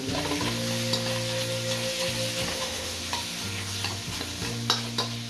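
Food sizzling and frying in a hot pan while being stirred, with a few sharp clicks of the utensil against the pan a little past halfway.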